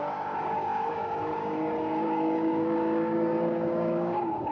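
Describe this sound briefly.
Race car engine pulling hard, heard from inside the roll-caged cockpit.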